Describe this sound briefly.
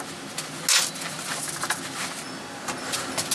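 Sparse metal clicks and clinks as a cast aluminium handwheel is slid onto the cross-slide shaft of a mini lathe and fastened with hand tools.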